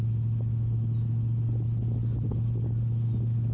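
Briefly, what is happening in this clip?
Car driving, its engine and road noise making a steady low drone.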